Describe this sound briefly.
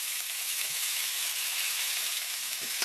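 Sliced pork and onion stir-frying in oil in a frying pan, a steady sizzle under scattered taps and scrapes as wooden cooking chopsticks stir the food against the pan.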